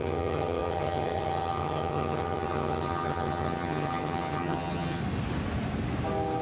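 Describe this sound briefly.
A freight train's diesel locomotive air horn sounds a multi-note chord in repeated blasts for a grade crossing.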